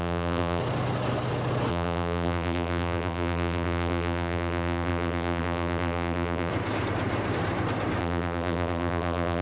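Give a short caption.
Tank's diesel engine running steadily, heard from on the tank.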